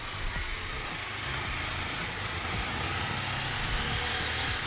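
Motorcycle engine running at low speed while riding along a street, with wind and road noise rushing over the microphone and a few short knocks in the first second.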